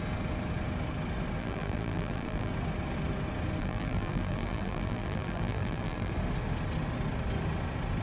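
Steady rumble and hiss in a Boeing 737 cockpit as the air starter turns engine 2 over during its start, with faint steady tones. Faint high ticks come in from about three and a half seconds in.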